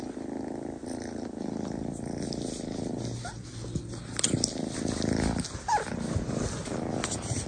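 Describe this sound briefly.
Domestic cat purring steadily and softly.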